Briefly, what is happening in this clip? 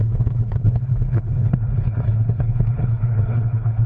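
Arctic Cat Wildcat Sport side-by-side's engine running at a steady pace, heard from inside the cab, with frequent short rattles and knocks from the machine jolting over a rutted dirt trail.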